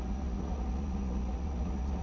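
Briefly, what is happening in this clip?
Truck engine and road noise heard inside the cab while driving: a steady low rumble.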